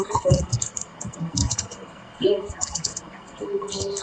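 Typing on a computer keyboard: quick keystrokes in four short bursts with brief pauses between them.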